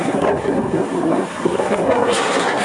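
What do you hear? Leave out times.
Wind buffeting the microphone outdoors, a steady loud rushing with no clear pitch, while a bicycle is ridden along the road.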